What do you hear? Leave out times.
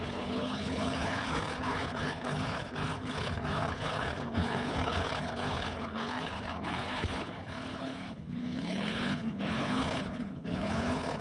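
Holden Commodore V8 held at high revs during a burnout, its engine pitch rising and falling as the throttle is worked, over the hiss of the spinning rear tyres.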